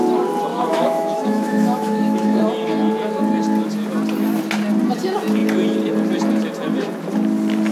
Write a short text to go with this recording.
Second part of my time in the market